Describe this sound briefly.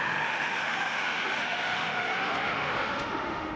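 KingTech K80 turbine of a model Rafale jet in flight, a steady jet whine and rush.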